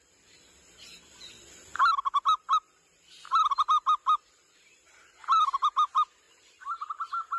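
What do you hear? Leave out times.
Zebra dove (perkutut) cooing.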